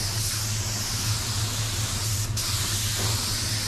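Paint spray gun hissing steadily as it sprays base coat at about 15 psi, over a steady low hum from the paint booth's air system. The hiss breaks briefly about two and a half seconds in.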